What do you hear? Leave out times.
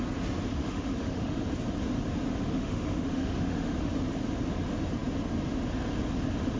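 Steady, loud blizzard wind noise with a constant low drone, likely from vehicle engines such as plow trucks.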